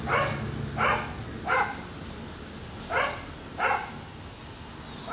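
A dog barking: six short single barks, three in quick succession, then two, then one near the end.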